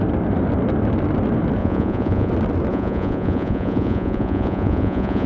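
Antares rocket failing just after liftoff and exploding, heard as a steady, deep roar with no separate bangs.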